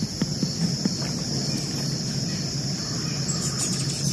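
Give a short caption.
A steady, high-pitched chorus of insects in summer trees, with a low steady hum beneath and a few short, high chirps scattered through.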